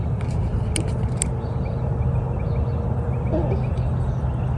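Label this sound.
ambient noise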